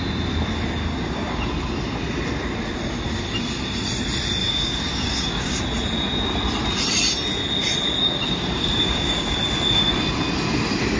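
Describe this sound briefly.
Double-stack container well cars of a CSX freight train rolling past: a steady rumble of steel wheels on rail.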